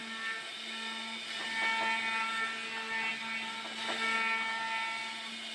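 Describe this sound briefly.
CNC router spindle running at speed with a steady whine, its router bit carving relief grooves into a wooden door panel. Higher overtones come and go as the cut loads and unloads.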